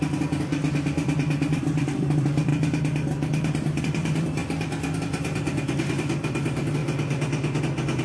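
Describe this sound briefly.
Suzuki Yaz two-stroke motorcycle engine running steadily at idle.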